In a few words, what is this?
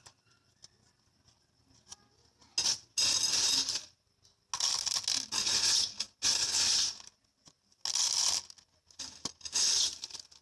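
pebbles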